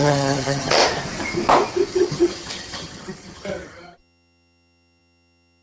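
A man laughing in short pulses, with two sharp smacks about one second and one and a half seconds in. The sound cuts off abruptly to silence about four seconds in.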